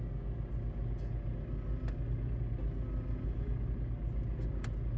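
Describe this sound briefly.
Loading machine's engine running steadily, heard from inside its cab, as it lifts a heavy crate of firewood on its arm.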